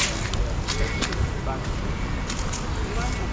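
Outdoor ambience of a quiet town square: faint voices of people nearby over a low, steady background rumble, with a few soft footsteps.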